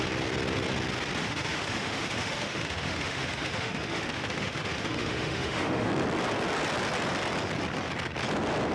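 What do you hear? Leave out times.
Sport motorcycle ridden at speed, heavy wind rushing over the microphone.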